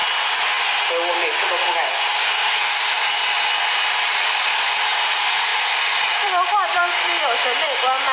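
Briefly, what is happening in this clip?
Handheld hair dryer running steadily, blowing on hair, a loud even hiss with voices talking faintly underneath.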